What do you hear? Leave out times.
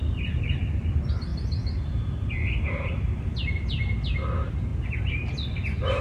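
Several birds chirping and calling over a steady low outdoor rumble.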